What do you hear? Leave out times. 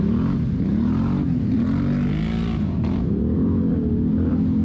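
ATV engine revving under way, its pitch rising and falling again and again as the throttle is worked.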